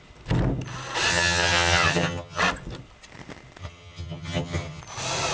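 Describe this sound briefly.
Cordless drill driving screws into a wooden doll-bed frame: a few handling knocks as the drill is picked up and set on the screw.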